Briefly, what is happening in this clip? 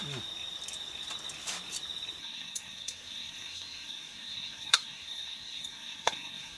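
Crickets chirping steadily, with the clink and scrape of metal tongs against a camp oven and bowls as lamb shanks and vegetables are served.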